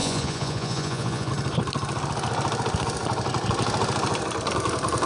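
Honda CD 70's single-cylinder four-stroke engine running steadily at idle just after starting, with one sharp click about one and a half seconds in. The tappets have just been set, and the owner finds the tick-tick from the valve gear gone.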